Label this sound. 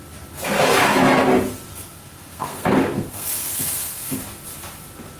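drawer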